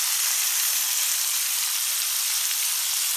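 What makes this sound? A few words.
frying meat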